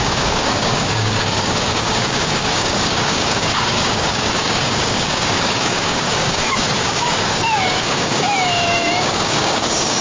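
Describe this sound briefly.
A river running steadily over stones, with a steady rush of water.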